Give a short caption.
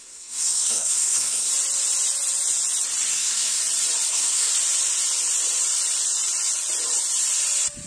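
Raw mutton pieces in spice paste sizzling loudly in hot oil in a wok over a wood fire.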